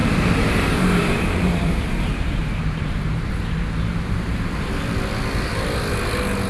Roadside, Traffic sounds coming and going, Birds, (Sound and Taiwan -Taiwan SoundMap project/SoundMap20121129-11), Binaural recordings, Sony PCM D50 + Soundman OKM II